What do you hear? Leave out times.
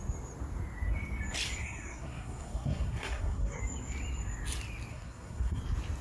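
Outdoor ambience: wind rumbling on the microphone, with short, high bird chirps and a few sharp clicks.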